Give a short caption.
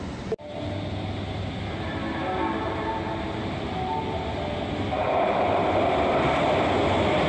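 Osaka Metro subway train moving along the platform.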